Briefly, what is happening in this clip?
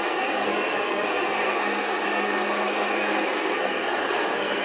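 FreshRoast SR700 hot-air coffee roaster running with its fan blowing and the beans churning in the chamber, a steady whoosh with a faint hum, early in the roast on low heat before first crack.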